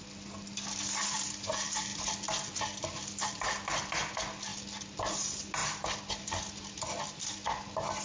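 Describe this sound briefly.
Wooden spoon stirring raw carnaroli rice through onion and radicchio in a hot stone-coated frying pan.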